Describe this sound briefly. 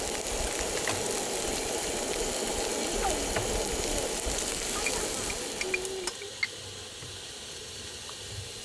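Food sizzling in a hot pan.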